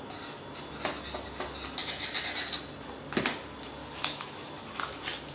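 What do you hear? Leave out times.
Scattered clicks, taps and scrapes of a metal springform cake pan being handled on a wire cooling rack.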